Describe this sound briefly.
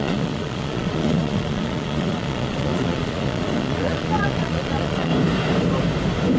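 Keikyu electric train running at speed, heard from inside the rear cab: a steady running hum with irregular clicks of the wheels over rail joints and points.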